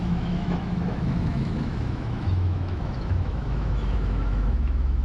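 Road traffic noise: a vehicle's engine hum fades out about a second in, then a heavier low rumble of passing traffic builds toward the end.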